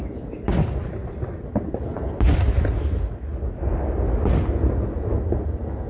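Aerial fireworks bursting: about half a dozen sharp booms at uneven intervals, the loudest about two and a half seconds in.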